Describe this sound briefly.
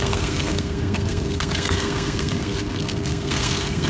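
Dry, crumbly cement lumps being squeezed and broken by hand: a steady gritty crackle with scattered sharp crunches as pieces give way and powder trickles out.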